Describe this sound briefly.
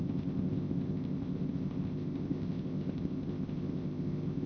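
Jet airliner's engines at takeoff thrust, with the wheels rumbling on the runway, heard from inside the cabin during the takeoff roll: a loud, steady low rumble.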